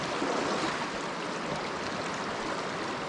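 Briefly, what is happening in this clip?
A small mountain trout stream running steadily over rocks.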